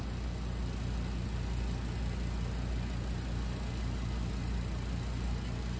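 Rotary evaporator running under vacuum while it strips diethyl ether from the flask: a steady low mechanical hum with a fast, even pulse, from the vacuum pump and the flask-rotation motor.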